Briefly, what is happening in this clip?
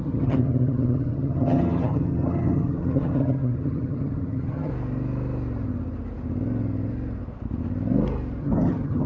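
Yamaha Ténéré 700's parallel-twin engine pulling at low speed, its revs rising and falling with the throttle as the bike is ridden slowly over a rough dirt trail. Occasional knocks come from the bike over rocks and roots, and the riding is clumsy enough that the rider paddles with his feet.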